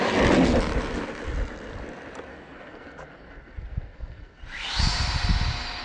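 90 mm electric ducted-fan RC jet making a fast pass: a sudden loud whoosh that fades over the next few seconds. About four and a half seconds in, the fan's whine rises again with steady high tones as the jet comes back.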